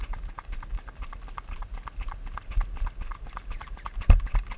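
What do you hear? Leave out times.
Horse's hooves clip-clopping steadily on a paved road, with a rapid clicking over them from a GoPro Hero camera that has worked loose on its helmet mount.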